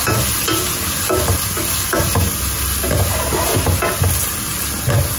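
Wooden spatula stirring sliced onions frying in coconut oil in a non-stick pot, with a light sizzle and irregular knocks and rattles about every half second. The pot is not sitting level on the burner and rattles as it is stirred.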